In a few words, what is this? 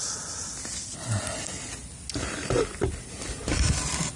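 handling noise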